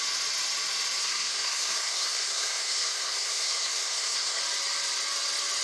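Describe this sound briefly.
Angle grinder with a well-worn polishing disc running steadily while a steel knife blade, ground from an old file, is held against the disc to polish its bevel.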